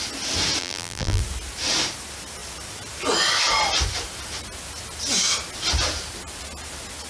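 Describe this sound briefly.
A lifter breathing hard under a 125 lb plate pullover and press.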